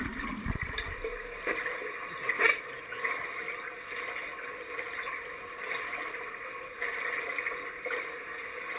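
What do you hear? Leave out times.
Water lapping in an indoor pool under a steady hum from the pool hall.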